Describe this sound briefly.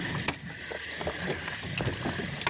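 Fishing reel being cranked to retrieve line after a cast.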